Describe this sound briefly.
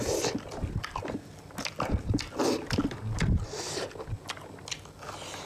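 Two people chewing and biting a meal of chicken fry and rice, with many short crunches and wet mouth clicks.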